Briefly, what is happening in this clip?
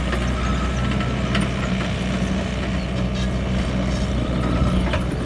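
Compact track loader's diesel engine running steadily under load as it pushes a leveling grader attachment across loose soil, a low even hum with a faint high whine that comes and goes.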